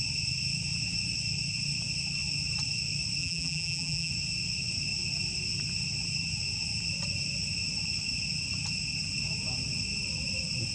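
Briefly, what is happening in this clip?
Steady, high-pitched chorus of insects, a continuous trill held on a few fixed pitches, over a low rumble.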